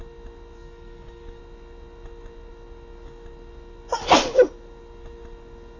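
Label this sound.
sneeze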